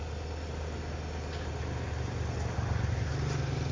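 Sumitomo SH120 A3 hydraulic excavator's diesel engine running steadily, rising in pitch and getting louder about two seconds in.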